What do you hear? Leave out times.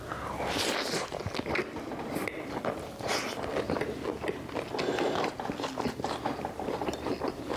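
Close-miked chewing and crunching of roast duck rolled in a pancake, with chopsticks clicking and scraping on dishes.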